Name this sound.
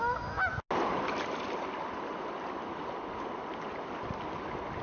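goose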